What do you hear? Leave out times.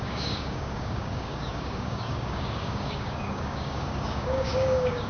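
Chickens in a coop.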